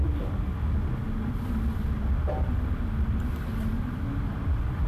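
Steady, loud, low rumbling background noise with a few faint high ticks.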